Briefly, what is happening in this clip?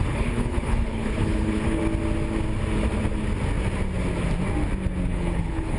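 Honda S2000's four-cylinder engine heard from inside the cabin while being driven hard on track. The note climbs steadily through the revs and drops back sharply several times, over steady road and wind noise.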